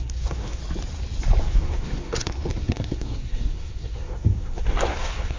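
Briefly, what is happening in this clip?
Water splashing and sloshing beside a kayak as a hooked bass thrashes at the surface and is scooped into a landing net. A few sharp knocks and rattles of gear being handled are mixed in.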